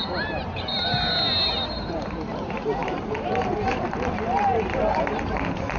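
Referee's whistle: a short pip, then one long blast of about a second, over the shouts and calls of children on the pitch.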